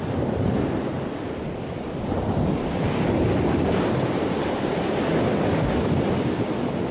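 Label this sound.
rushing noise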